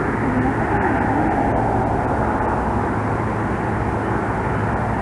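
A steady motor rumble with no distinct events.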